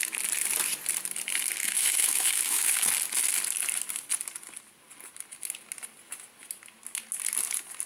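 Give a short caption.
Clear plastic shrink-wrap crinkling as a boxed tool is handled and unwrapped, in long bursts with short pauses between them.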